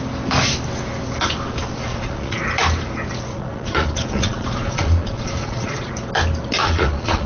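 Metal spoon knocking and scraping against a serving dish as food is scooped, an irregular string of sharp clicks and taps.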